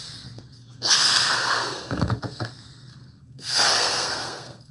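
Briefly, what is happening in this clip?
A latex balloon being blown up by mouth.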